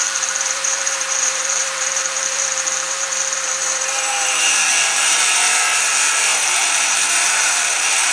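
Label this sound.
power tool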